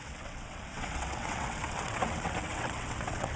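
Steady hiss of flowing river water with scattered faint ticks, over a low rumble; it grows a little louder about half a second in.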